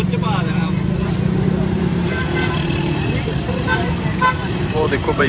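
Street traffic with a motor vehicle engine running steadily close by, giving a low drone, and a vehicle horn sounding briefly about halfway through, under men's voices.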